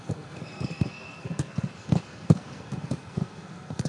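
Footballs being kicked and bouncing in a training session: a quick, irregular run of sharp thuds, several a second.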